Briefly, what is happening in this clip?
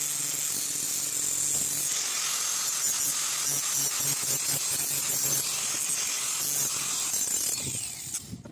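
Angle grinder with an abrasive cutting disc slicing a lengthwise slot in a steel pipe.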